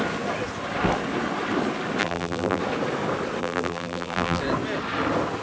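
Wind buffeting the microphone on the open deck of a river tour boat under way, over the steady rush of the boat and its wash on the water.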